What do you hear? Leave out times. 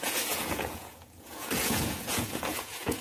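A cat in labour gives one loud meow that rises and falls in pitch.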